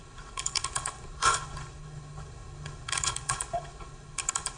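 Typing on a computer keyboard: a few short runs of keystrokes, with one sharper, louder key press about one and a half seconds in.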